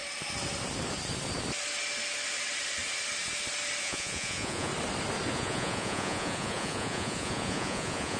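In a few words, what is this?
angle grinder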